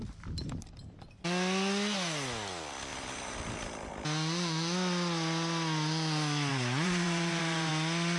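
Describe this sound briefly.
Two-stroke chainsaw cutting wood, revved to full throttle in about six runs, its pitch sagging and recovering under load during the cuts and falling back toward idle between them.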